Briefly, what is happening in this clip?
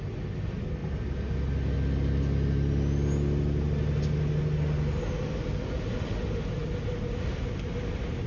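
A Kenworth W900L's Caterpillar diesel running on the highway, heard from inside the cab over a steady rush of wind and road noise.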